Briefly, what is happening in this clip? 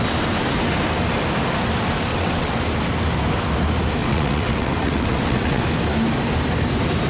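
Loaded autorack cars of a CSX freight train rolling steadily past, steel wheels running on the rails.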